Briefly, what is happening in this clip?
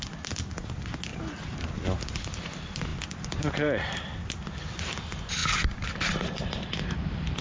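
Wood campfire crackling, with frequent irregular sharp snaps and pops over a steady low rumble. The fire is burning down toward cooking coals.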